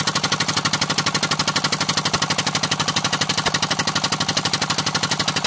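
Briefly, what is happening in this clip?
25 HP stationary diesel engine running steadily under load, driving a tubewell water pump through a flat belt, with a fast even chugging beat.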